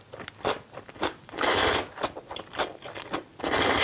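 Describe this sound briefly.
Close-up eating of seafood jjamppong ramen.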